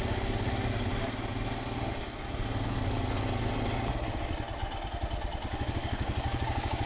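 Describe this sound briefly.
Royal Enfield Himalayan's single-cylinder engine running steadily under way, its fast low firing pulses continuous.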